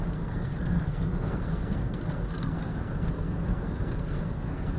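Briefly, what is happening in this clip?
Van's RV-4's piston engine and propeller running at low power while the plane taxis on grass, heard from inside the cockpit: a steady low drone with a hissing, rumbling noise over it.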